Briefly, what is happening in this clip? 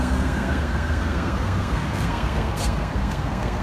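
Street traffic at a city intersection: a steady low rumble of passing cars.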